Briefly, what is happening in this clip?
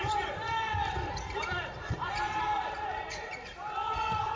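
Crowd in an indoor volleyball arena chanting and cheering through a rally, with many voices overlapping. Sharp smacks of the ball being served and hit stand out now and then.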